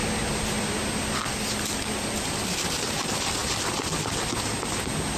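A dachshund mix digging into a mole hole, its paws scratching and scraping at dry soil and grass in short, irregular strokes, with a quick flurry of scratches in the second half.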